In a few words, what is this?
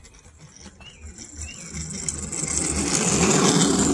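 kick scooter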